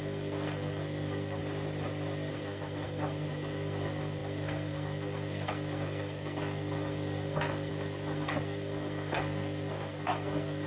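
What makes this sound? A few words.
washing machine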